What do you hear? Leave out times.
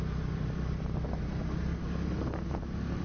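Vehicle engine running steadily while driving off-road, with wind buffeting the microphone.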